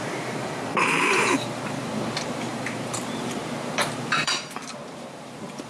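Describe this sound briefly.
A person eating at a table.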